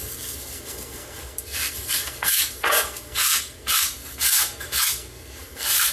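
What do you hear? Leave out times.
Gloved hands rolling and working a log of soft dough on a floured wooden board: soft rubbing throughout.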